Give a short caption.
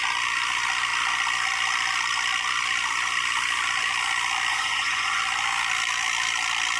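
Wheat thresher driven by a New Holland tractor, running steadily under load: a constant loud rushing whirr.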